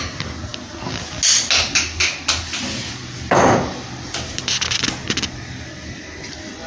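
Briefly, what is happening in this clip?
Dishes and cutlery clattering.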